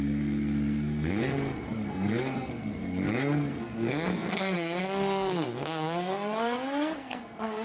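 Audi Sport quattro S1 rally car's turbocharged five-cylinder engine revved while standing still: a steady held note for about a second and a half, then blipped up and down repeatedly, rising and falling in pitch, before settling back near the end.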